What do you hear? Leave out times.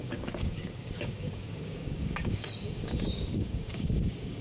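Light metal clicks and taps as a piston ring is set into the cylinder bore.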